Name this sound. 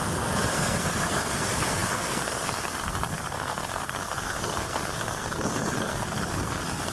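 ocean surf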